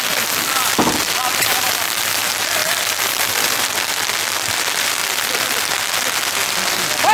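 Steady rain falling, with many small drops ticking close by. A short shout is heard about half a second in.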